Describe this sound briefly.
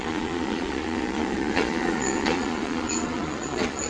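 Passenger coaches of the Rupsha Express rolling slowly past.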